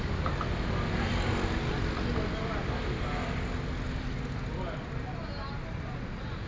Sanchong, New Taipei city - Corner
Sanzhong District, New Taipei City, Taiwan